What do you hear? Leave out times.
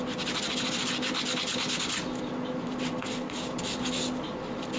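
A small plastic clip from a clothes hanger being rubbed on sandpaper to smooth its sawn edges. The sanding comes in spells.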